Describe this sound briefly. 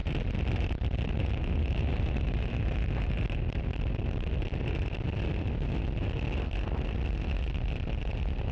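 The nine Merlin 1D first-stage engines of a Falcon 9 rocket thrusting in the climb shortly after liftoff: a steady, deep rumble with a crackle running through it.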